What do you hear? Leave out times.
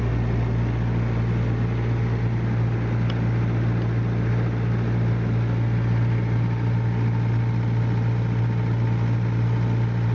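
Carrier transport refrigeration unit on a semi-trailer running steadily, a constant loud low hum; it is holding the trailer's cargo space frozen at −22 °C.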